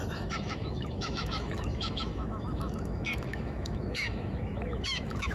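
Waterfowl calling: scattered short calls, coming more often and louder near the end, over a steady low background rumble.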